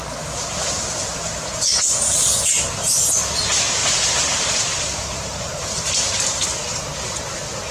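Steady wind rumble on the microphone, with a handful of short, sharp crackles of twigs and dry leaves as long-tailed macaques move and grab among the branches, clustered about two to three and a half seconds in and once more about six seconds in.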